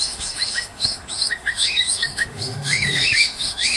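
A group of young munias (emprit) chirping: many short, high chirps repeated rapidly and overlapping one another, with a few louder arching chirps near the end.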